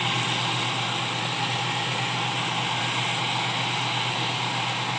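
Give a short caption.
Self-propelled forage harvester chopping standing corn: a steady engine drone under the rush of the cutterhead and blower, slowly fading as the machine moves away.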